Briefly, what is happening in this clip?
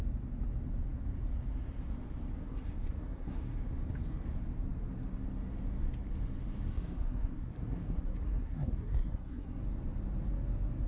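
A car driving along, with a steady low rumble of engine and road noise.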